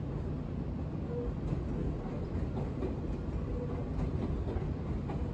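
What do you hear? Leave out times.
Nankai electric commuter train rolling slowly into Namba station: a steady low rumble of wheels on rail, with light clicks as the wheels cross the rail joints and points.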